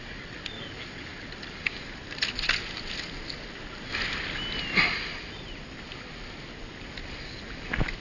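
Shallow seawater lapping quietly over stones and seaweed, with faint clicks and rustles from a landing net and hook being handled, and a sharper knock near the end.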